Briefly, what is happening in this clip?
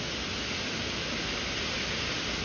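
Steady rushing of Chitrakote Falls, the Indravati River pouring over a rock cliff into the pool below.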